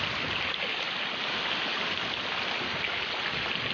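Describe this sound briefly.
Water pouring in a wide sheet over a concrete weir and splashing into the pool below: a loud, steady rushing.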